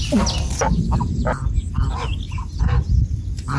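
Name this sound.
goose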